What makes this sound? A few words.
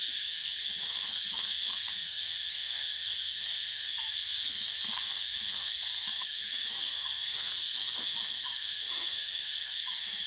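insects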